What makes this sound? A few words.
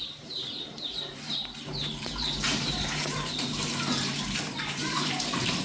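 water tap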